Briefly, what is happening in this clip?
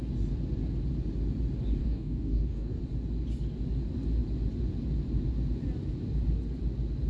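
Steady low rumble of engine and airflow noise inside an Airbus A320's passenger cabin as the airliner descends on approach to land.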